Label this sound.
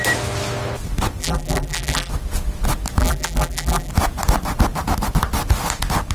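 monitor beep, pencil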